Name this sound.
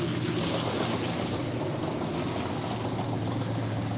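race car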